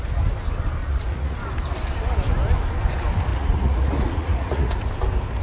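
Wind rumbling on the microphone, with indistinct chatter from people nearby and a few light clicks.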